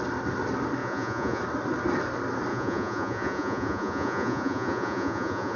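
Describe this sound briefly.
A vibratory rock tumbler running: a steady mechanical rattle and hum that goes on without a break.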